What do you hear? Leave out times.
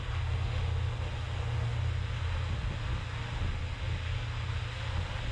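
Strong gusty wind buffeting a camera microphone: a loud, unsteady low rumble.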